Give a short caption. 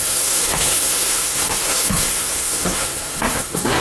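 Rustling and shuffling handling noise from someone moving about close to the microphone, with a few soft knocks.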